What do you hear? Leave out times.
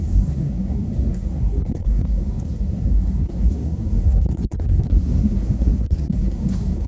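Airbus A320 cabin noise near the wing: a steady low rumble from the engines and airframe, with a faint steady whine above it, neither rising nor falling.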